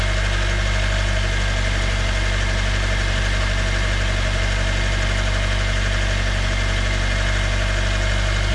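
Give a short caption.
A vehicle engine idling steadily, a constant low running note with a couple of faint clicks over it.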